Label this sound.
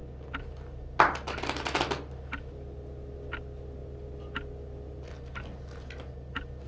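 clock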